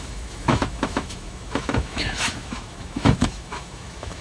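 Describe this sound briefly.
Handling noises: scattered light clicks, knocks and rustles of plastic containers and packaging being handled and opened.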